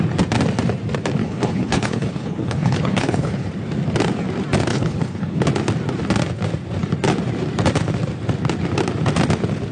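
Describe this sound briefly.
Aerial fireworks display: shells bursting one after another.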